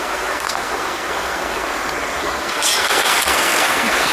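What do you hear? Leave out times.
Shallow stream water flowing and gurgling over rocks.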